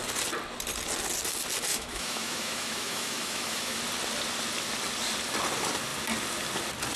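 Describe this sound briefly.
Metal tongs clinking and knocking against a wire skimmer and a steel bowl as twisted donuts are lifted from frying oil and tossed in sugar: irregular runs of sharp clinks over a steady sizzle.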